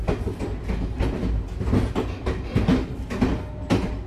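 Indian passenger train carriage in motion, heard from inside: a steady low rumble with the wheels clacking over the rail joints several times a second.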